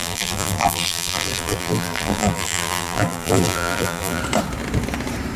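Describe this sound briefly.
Irregular small clicks, taps and rubbing as gloved hands push a greased rubber CV boot over a plastic fitting cone on a driveshaft.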